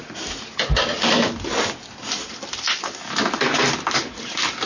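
A cardboard box being opened: a scissor blade slitting the packing tape, then hands pulling at the tape and flaps. It comes as a series of uneven scraping strokes, the longest about a second in.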